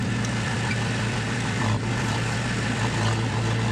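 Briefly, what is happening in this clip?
Crawler dozer's diesel engine running steadily under load, heard from inside the cab.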